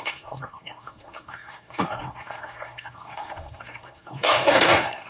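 Hot water being poured into boneless mutton cooking in an iron kadai, the liquid splashing and bubbling, with a louder burst of noise about four seconds in.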